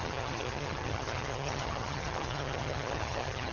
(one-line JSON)
{"title": "Court-St.-Étienne, Belgique - Flood", "date": "2016-06-08 07:05:00", "description": "The city was flooded during the night, because of a very big storm in the city of Genappe. On the morning, waves are irregular and powerful in the river.", "latitude": "50.65", "longitude": "4.56", "altitude": "62", "timezone": "Europe/Brussels"}